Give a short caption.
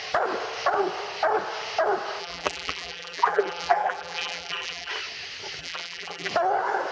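Black and tan coonhound barking treed at the base of a tree.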